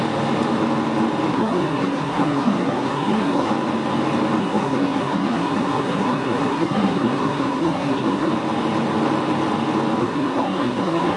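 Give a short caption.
Metal lathe screw-cutting a thread on a steel tube: a steady hum and whine from the lathe's drive.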